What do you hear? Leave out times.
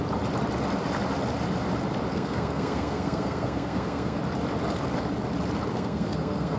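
A small coastal cargo ship under way, its diesel engine droning steadily under the rush and splash of water along its bow and hull, with wind noise on the microphone.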